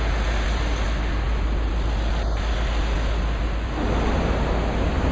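Steady outdoor city noise, a low rumble with a hiss, growing a little louder about three and a half seconds in.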